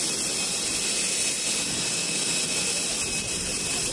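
Steady loud rush and whine of a parked jet airliner's turbine, with a low rumble of wind on the microphone.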